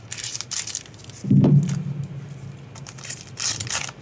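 Foil wrapper of a Masters 25 booster pack crinkling and tearing in gloved hands as it is cut and pulled open, with a short low thump about one and a half seconds in.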